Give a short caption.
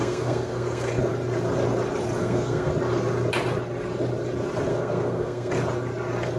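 A machine running with a steady hum, with a few scattered clicks and knocks.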